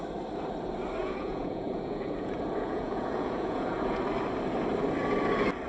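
GMADE GS01 Power Wagon RC crawler, with its 540 35T brushed motor and geared drivetrain, driving over loose gravel, with gravel crunching under its tyres. It gets louder as the truck comes closer, then drops off suddenly about five and a half seconds in.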